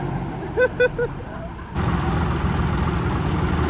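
John Deere tractor diesel engines running. Three short pitched blips come about half a second in. About one and a half seconds in, the engine sound jumps suddenly louder and then holds steady.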